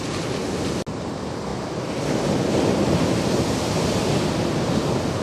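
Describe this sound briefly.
Surf breaking and washing ashore, a steady rushing wash with wind buffeting the microphone.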